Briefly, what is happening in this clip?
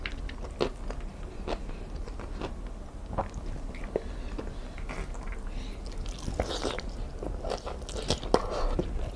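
Close-miked chewing and biting of a meal of fried tilapia, string bean adobo with liver and rice, with many short crisp crunches and crackles.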